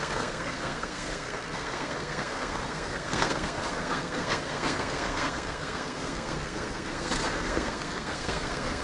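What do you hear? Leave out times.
Fat bike tyres rolling over a snowy, rutted trail, heard as a steady rushing mixed with wind on the action camera's microphone, with a handful of sharp knocks and rattles from the bike over bumps.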